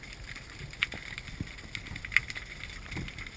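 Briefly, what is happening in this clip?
Muffled underwater sound picked up by a camera in its waterproof housing beneath the sea: scattered small clicks and crackles.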